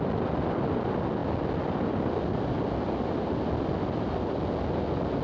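Zenith STOL CH 750 light aircraft in flight: a steady drone of engine and airflow noise, the engine throttled back for the landing approach.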